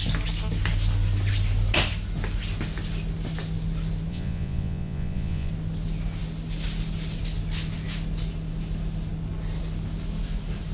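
Steady low hum of a diesel GTW railcar's idling engine, heard from inside the passenger compartment, with scattered light clicks and footsteps. One sharp click about one and a half seconds in is the loudest sound.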